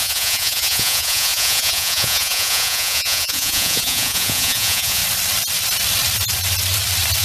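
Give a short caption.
Cherry tomatoes, spinach and scrambled eggs sizzling on a hot ceramic-coated griddle pan, with a silicone spatula stirring.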